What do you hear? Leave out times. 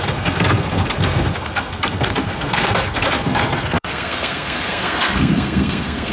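Hail and heavy rain pelting a window pane, with many sharp hits of hailstones striking the glass.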